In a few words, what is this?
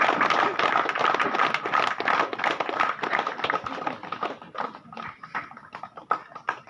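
applause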